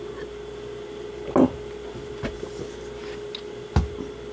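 Containers and utensils handled on a kitchen counter: one sharp knock about one and a half seconds in and a softer one near the end, with a few light clicks, over a steady faint hum.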